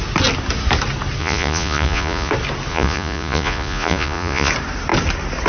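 Footsteps on wooden deck stairs and decking, an even walking rhythm of about two short knocks a second.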